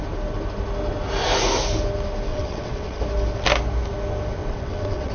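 A Prismacolor coloured pencil scratching across paper in one short stroke about one and a half seconds in, then a single sharp tick near the middle, over a faint low hum.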